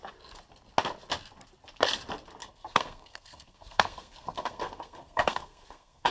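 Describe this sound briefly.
Old wooden roof timbers cracking, splintering and knocking as a long rafter is pushed and levered loose by hand, a dense, irregular run of sharp cracks and clatters.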